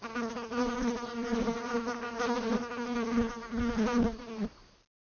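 A flying insect buzzing faintly at one steady pitch, cut off suddenly near the end.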